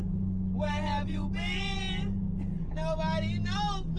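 Voices laughing and vocalizing inside a moving car's cabin, with a short held note near the middle, over a steady low engine and road drone.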